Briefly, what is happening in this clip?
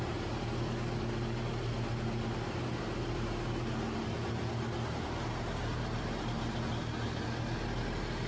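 Diesel engine of a SMART diesel multiple-unit railcar idling steadily beside the platform, an even, unchanging drone with a low hum in it.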